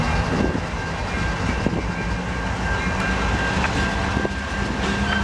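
GE diesel freight locomotives passing, their engines running with a steady low rumble and a steady high whine, along with the wheels rolling on the rails with a few light clicks.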